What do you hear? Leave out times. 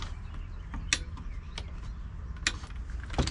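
Harbor Freight torque wrench's ratchet head clicking in short quick runs and single clicks as it tightens main breaker lug screws, over a steady low rumble.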